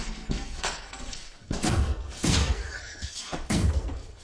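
A rapid series of heavy thuds and bangs, the three biggest about one and a half, two and three and a half seconds in, with lighter knocks between them.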